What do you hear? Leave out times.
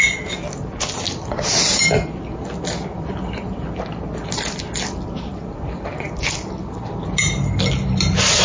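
Close-up eating sounds: spicy cold noodles (bibimmyeon) being slurped and chewed, with metal chopsticks clicking against a ceramic bowl.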